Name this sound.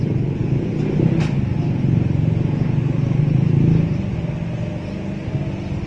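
traffic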